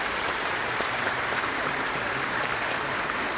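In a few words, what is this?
applause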